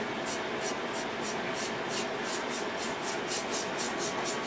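Paintbrush brushing wet paint onto a wooden plaque: quick, soft back-and-forth bristle strokes, about five a second.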